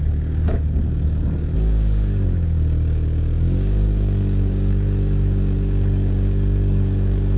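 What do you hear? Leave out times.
Jeep Grand Cherokee engine revving under load as it pulls a magnet-fishing line attached to something heavy underwater.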